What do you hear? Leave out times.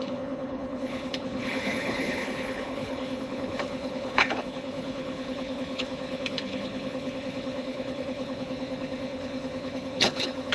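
Scattered metallic clicks and knocks of hand work on a truck engine's thermostat housing as the old thermostat is pulled out, over a steady machine hum.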